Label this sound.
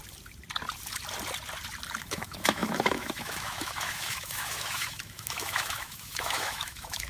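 water splashing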